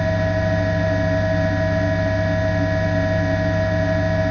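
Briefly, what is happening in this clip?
A steady hum made of several fixed tones, low and mid-pitched, that never changes in pitch or level.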